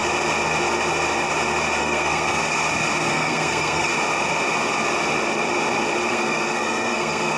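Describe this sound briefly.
Electric fans running steadily: a constant whirring rush with a thin high whine held on top.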